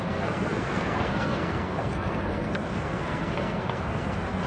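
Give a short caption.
Steady low drone of a passing coastal cargo ship's diesel engine, mixed with wind on the microphone.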